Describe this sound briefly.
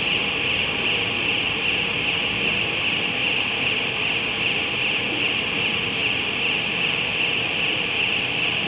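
Compound bubble film production line running: a steady, loud machine hiss with several constant tones underneath, unchanging as the foil-backed bubble film winds onto the roll.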